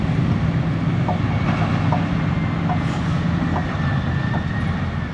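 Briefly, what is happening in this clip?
Diesel engines of a Caterpillar 631G wheel tractor-scraper and a bulldozer working.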